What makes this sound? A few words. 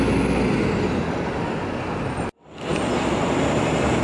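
bus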